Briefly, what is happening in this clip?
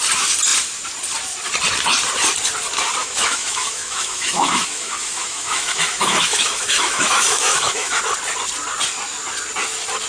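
Dogs playing together, with irregular short bursts of noise and sharp clicks, some louder than others.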